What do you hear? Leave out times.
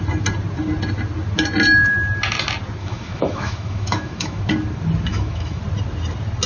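Scattered small metallic clicks and taps of a hex key turning screws and of screws being handled on the laser head's aluminium housing, over a low steady hum.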